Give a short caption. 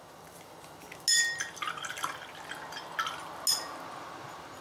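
A paintbrush rinsed in a glass jar of water.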